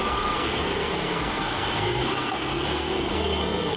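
Porsche 911 Turbo S twin-turbo flat-six running as the car drives slowly past in street traffic, with other vehicles idling around it. An intermittent high beep, like a reversing alarm, sounds over it.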